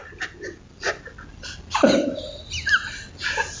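Soft breathing and faint small clicks, with a short vocal sound about two seconds in that falls in pitch.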